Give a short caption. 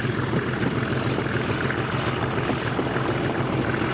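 Heritage diesel locomotive engine running steadily under power.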